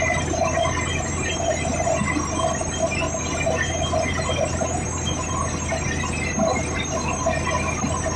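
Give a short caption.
Borewell drilling rig running while drilling, with rock cuttings and muddy water spraying out of the borehole around the drill pipe and spattering down. A steady high-pitched whine runs through it.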